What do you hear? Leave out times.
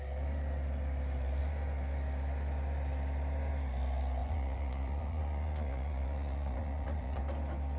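Avant 640 compact loader's diesel engine running steadily while the loader scoops and tips manure, with a deep hum and a slight waver in pitch as the loader works.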